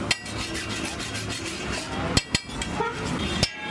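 Metal spatula scraping and tapping on a flat iron griddle, with a few sharp ringing knocks: about a third of a second in, two close together past the middle, and one more near the end.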